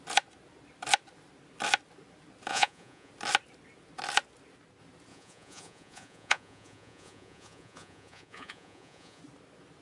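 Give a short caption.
Kitchen knife chopping red onions on a plastic cutting board: sharp, irregular knocks of the blade striking the board, a few quick strokes at a time.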